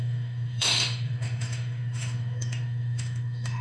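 A spoon clinking and scraping on a plate: one louder scrape about a second in, then a scatter of small clicks.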